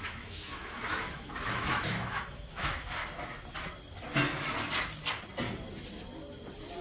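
A grass broom swishing in strokes over a concrete floor, under a steady high-pitched insect trill like a cricket's.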